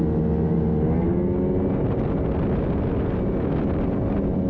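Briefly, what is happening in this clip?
Boat motor running under way.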